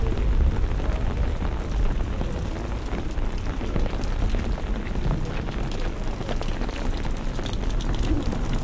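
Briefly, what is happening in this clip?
Steady rain falling, with a dense patter of drops on wet paving.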